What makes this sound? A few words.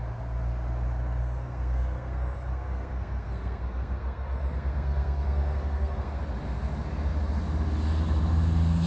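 engine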